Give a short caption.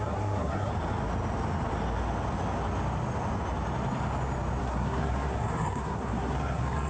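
Canal passenger boat's engine running with a loud, steady low drone.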